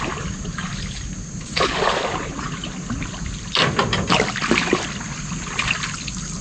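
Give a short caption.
Water splashing and trickling as a long pole is stroked through the lake to move a floating bamboo raft house.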